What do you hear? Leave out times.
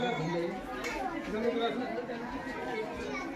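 Crowd chatter: many voices talking over one another in a room, with no single clear speaker.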